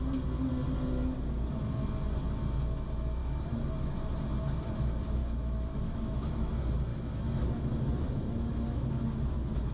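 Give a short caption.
VW Lupo GTI race car's 1.6-litre four-cylinder engine running hard, heard from inside the stripped cockpit over heavy road and tyre rumble. The engine note rises and drops several times with throttle and gear changes.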